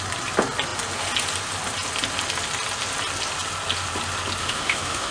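Broth-dipped bread slices sizzling in hot oil in a nonstick frying pan: a steady hiss dotted with small crackles and pops.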